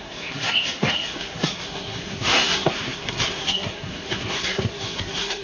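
Bread dough being kneaded by hand on a floured oak plywood board: soft, irregular thumps with a rustle about halfway through. A steady low hum runs underneath, and a few short high chirps sound now and then.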